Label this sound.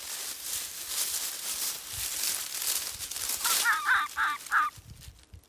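fox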